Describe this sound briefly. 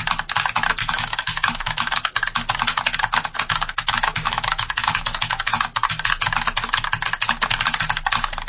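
Fnatic Streak 65 LP low-profile mechanical keyboard being typed on, foam added inside its case, giving a solid sound.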